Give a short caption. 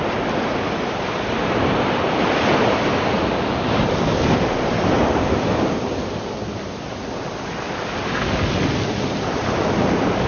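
North Sea surf breaking on a sandy beach.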